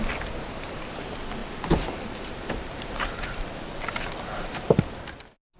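A car door being opened and someone getting into a Mini Electric hatch: footsteps and handling noise, with two sharp knocks, about one and a half seconds in and about four and a half seconds in. The sound cuts off suddenly just before the end.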